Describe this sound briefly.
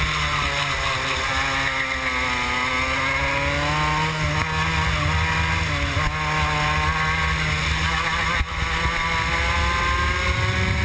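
Rotax Max 125 cc two-stroke kart engine racing, heard onboard.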